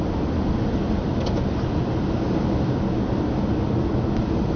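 Steady road and engine noise of a car driving at speed, heard from inside the cabin, with a few faint ticks.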